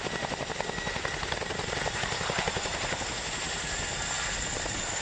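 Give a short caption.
A CH-47 Chinook tandem-rotor helicopter hovers close overhead.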